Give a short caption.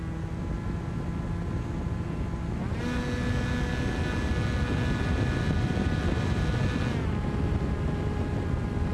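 Bixler foam RC plane's electric motor and pusher propeller whining steadily, heard from a camera on the plane, with wind rush.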